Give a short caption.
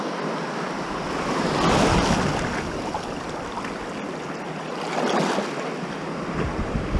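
Small ocean waves washing and water sloshing around a camera held at the waterline, with wind rumbling on the microphone. Several waves surge through.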